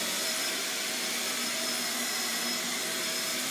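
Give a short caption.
Shark Navigator Swivel upright vacuum cleaner running steadily as it cleans carpet.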